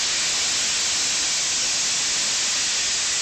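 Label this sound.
steam locomotive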